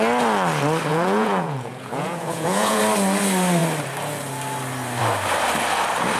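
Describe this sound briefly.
Rally car engines revved hard and backed off again and again through tight slalom turns, with tyres skidding on loose gravel.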